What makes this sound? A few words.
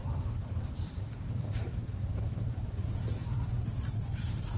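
insect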